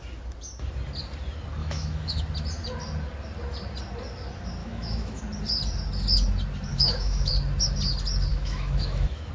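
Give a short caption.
Small birds chirping and twittering in quick, high-pitched notes over a low steady rumble.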